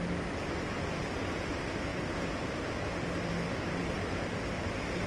Wienfluss reflection, Vienna
water sound of the Wienfluss canal reflecting off a concrete overhang